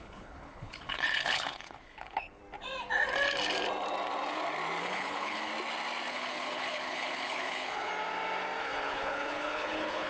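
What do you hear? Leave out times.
Silver Turbo Force electric meat grinder after a few knocks as it is set up.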